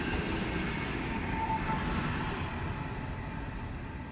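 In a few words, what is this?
crossing bell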